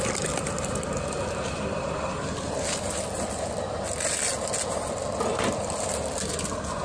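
Propane turkey-fryer burner running steadily at full heat under a pot of water at a boil. A few knocks and a splash are heard as potatoes are dropped into the pot, the loudest knock about five seconds in.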